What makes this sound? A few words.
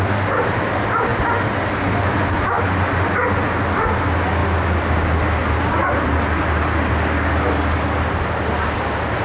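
animal calls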